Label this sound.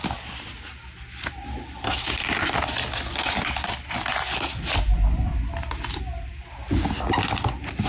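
paper money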